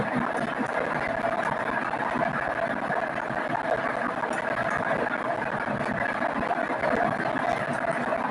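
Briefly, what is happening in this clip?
Air-mix lottery draw machine running: a steady rush of air with many plastic lottery balls clattering against the clear acrylic chamber as they are mixed.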